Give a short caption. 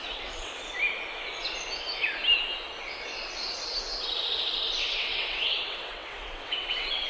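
Many small songbirds singing and chirping at once, high overlapping trills and chirps with no break, over a steady background hiss.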